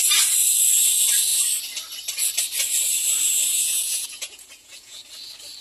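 Little egret chicks begging at the nest while being fed: a rapid hissing, clicking chatter that dies down about four seconds in.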